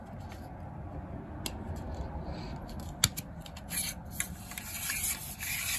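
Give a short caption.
A plastic ring fastener being slid and twisted along a steel flagpole, scraping and rubbing with scattered small clicks.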